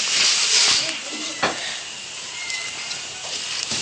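Wood fire burning in the firebox of a wood-fired stove: a hiss in the first second, then faint scattered crackles, with one sharp click about one and a half seconds in.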